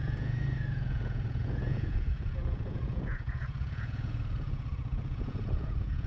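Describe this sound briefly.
Royal Enfield Himalayan 450's single-cylinder engine running steadily while riding, a deep pulsing rumble with a faint wavering whistle above it and a few knocks from the rough road.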